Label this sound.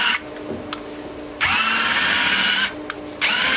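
electric motor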